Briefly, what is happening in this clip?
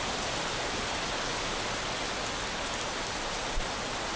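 Steady rainfall hissing.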